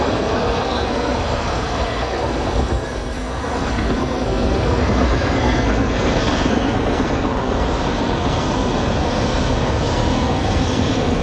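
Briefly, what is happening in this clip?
Freight cars of a CN freight train rolling past close by: a steady rumble of steel wheels on rail with repeated clickety-clack over the rail joints.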